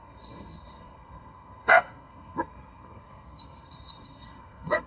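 A dog gives one short, sharp bark about two seconds in and a softer yelp near the end, while small birds sing faintly in the background.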